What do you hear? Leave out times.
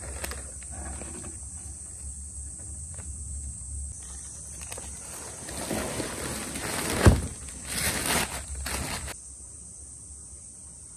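Handling noises from unpacking a table from its cardboard box.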